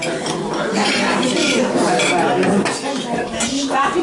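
A metal knife and serving spoon clicking and scraping against a ceramic platter as a soft dessert is cut and served, with several short clinks.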